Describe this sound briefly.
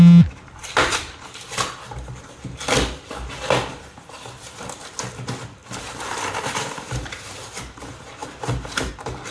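A small cardboard shipping box handled and opened by hand: irregular knocks, taps and scrapes of cardboard, with rustling as the flaps open onto bubble-wrap packing.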